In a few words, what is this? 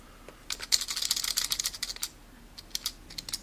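keyboard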